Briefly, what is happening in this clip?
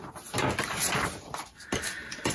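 Paper handling on a cutting mat: a dictionary page rustling and sliding as it is laid down.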